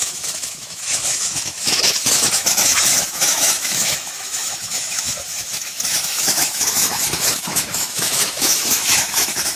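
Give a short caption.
Dogs' paws and bodies crunching and scuffling through deep snow as two dogs run and wrestle, a steady run of irregular crackling crunches.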